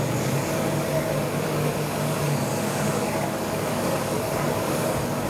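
Mazak Integrex i-200ST multi-axis turning and milling center milling a part under flood coolant: a steady machine hum mixed with the hiss of coolant spray.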